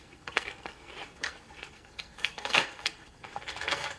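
A person chewing potato chips: irregular crisp crunches in quick succession.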